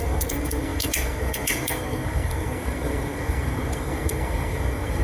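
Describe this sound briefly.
Refill valve of a Cohiba butane torch lighter being pressed with a small metal pick to bleed out the gas.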